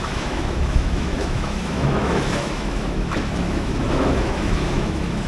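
Wind buffeting the microphone over a steady low rumble and water noise from a boat under way.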